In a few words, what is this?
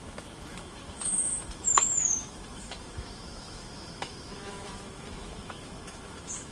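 tanager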